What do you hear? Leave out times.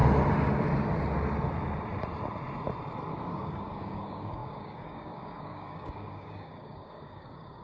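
A road vehicle passing by.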